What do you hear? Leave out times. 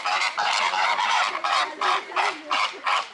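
A flock of greater flamingos honking.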